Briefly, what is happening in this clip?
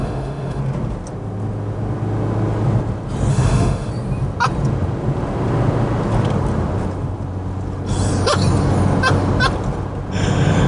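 2008 Honda Civic Si's four-cylinder engine, with an aftermarket header and cat-back exhaust, heard from inside the closed cabin as the car pulls away.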